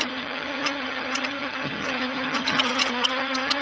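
A swarm of honeybees buzzing in a dense, steady drone. These are disturbed bees flying around opened hives after their frames have been shaken out.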